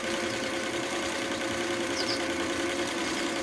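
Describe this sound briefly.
Singer 319W zigzag sewing machine running steadily at speed, stitching a pattern cam combined with the chevron lever.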